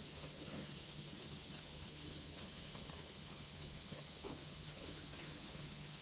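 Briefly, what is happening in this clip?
Steady, high-pitched drone of an insect chorus, unbroken throughout.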